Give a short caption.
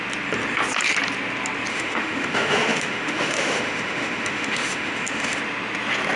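Pencil scratching on paper as lines are sketched, faint.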